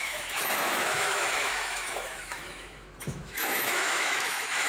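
Corded hammer drill boring a hole into a wall, running in loud bursts: it eases off just after the start, runs again for about two seconds, stops briefly about three seconds in, then starts up again.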